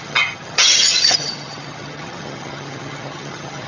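Laboratory glassware clinking: one sharp chink about a third of a second in, then a brief bright clatter of glass around a second in. A low steady hum runs underneath.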